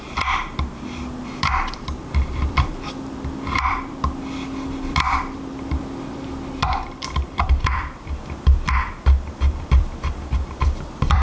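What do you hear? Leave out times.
A knife chops dark chocolate on a wooden cutting board.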